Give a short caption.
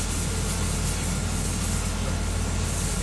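3D printer printing at high speed: a steady hiss of its cooling fans and motors, with a faint steady tone held throughout.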